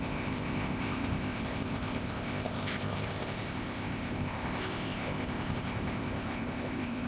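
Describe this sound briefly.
Coach bus engine pulling hard up a steep climb, heard up close with wind buffeting the microphone.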